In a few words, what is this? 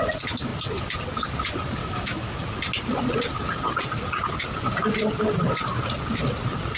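chewing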